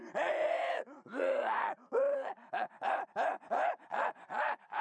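A man's voice growling and roaring in the voice of a raging demoness: two long, raspy growls, then a run of short snarling roars at about three a second.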